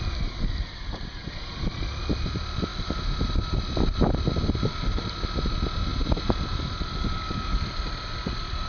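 Suzuki 175 outboard motor running under load while towing a grounded boat, with a steady whine that settles in about two seconds in, and wind buffeting the microphone.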